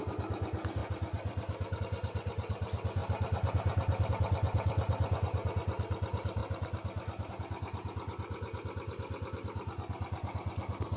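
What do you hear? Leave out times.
A few faint clicks.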